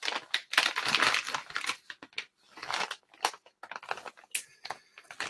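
Plastic soft-bait package crinkling and rustling as it is handled, in an irregular run of crackles that is densest between about a half and two seconds in, then scattered ticks.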